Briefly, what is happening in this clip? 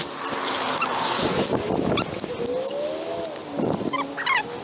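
Birds chirping and calling again and again, with a few lower calls that bend in pitch, over rustling and knocking from a hand-held camera on the move.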